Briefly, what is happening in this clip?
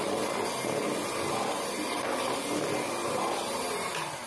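Electric hand mixer beating creamed butter, sugar and eggs for cookie dough, its motor whirring steadily.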